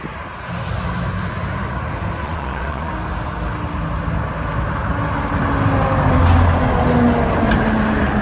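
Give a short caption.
Diesel semi trucks passing on a highway with air horn honks.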